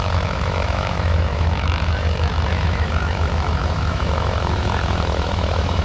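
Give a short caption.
North American SNJ-6 Texan's Pratt & Whitney R-1340 Wasp radial engine and propeller droning through an aerobatic routine.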